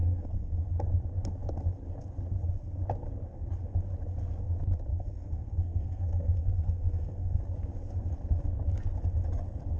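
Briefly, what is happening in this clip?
Wind buffeting the microphone of a camera carried on a moving mountain bike, a steady low rumble, with scattered light clicks and rattles from the bike over rough ground.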